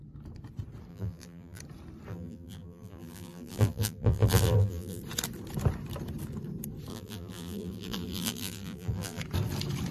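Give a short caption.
Hands wrapping self-bonding silicone repair tape around an antenna cable connector.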